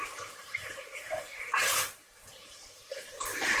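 Diced bacon frying faintly in a cast iron casserole dish as it is stirred, with one short hissing burst about two seconds in.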